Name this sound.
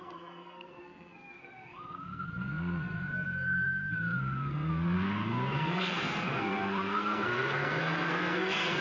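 rally car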